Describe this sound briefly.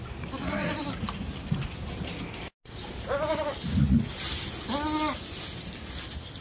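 Sheep bleating.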